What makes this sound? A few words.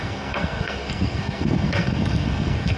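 cutlery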